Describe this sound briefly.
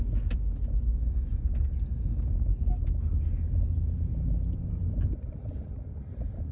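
Inside a moving car: steady low engine and road rumble as it drives slowly.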